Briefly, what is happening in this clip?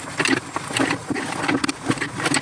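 Metalworking sounds around a Warco WM180 hobby metal lathe.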